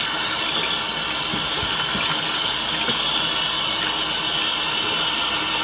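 Bathroom sink faucet running steadily into the basin while hands are washed under the stream. The sound cuts off suddenly near the end.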